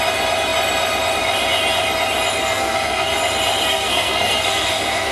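Diesel locomotive running at idle, a steady hum over an even low rhythmic rumble, while it stands on a turntable being pushed round by hand.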